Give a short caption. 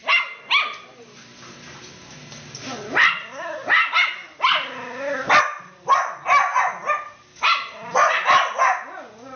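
Poodle-crossbreed puppies barking and yipping in short, high-pitched bursts.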